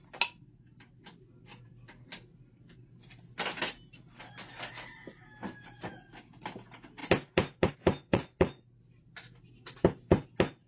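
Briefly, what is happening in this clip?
Rubber mallet tapping wooden dowel legs down into a plywood base.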